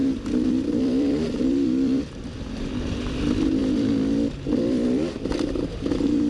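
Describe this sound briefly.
Enduro dirt bike's engine, heard from the bike itself, pulling along a trail with the revs rising and falling and many brief drops as the throttle is shut or a gear is changed.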